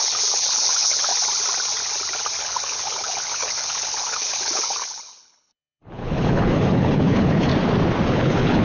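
A steady trickling, running-water hiss fades out about five and a half seconds in. After a short silence, louder wind buffets the microphone over open water.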